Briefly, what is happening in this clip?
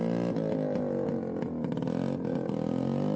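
Vintage snowmobile engines running, several at once, their pitch rising and falling as they are revved.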